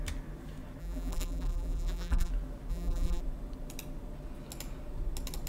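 Computer keyboard keys and mouse buttons clicking in scattered, irregular taps, some in quick pairs, over a faint steady hum.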